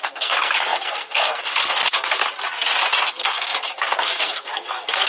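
Table football game in play: a dense, irregular clatter of sharp knocks as the ball and plastic players strike each other, the rods and the table walls.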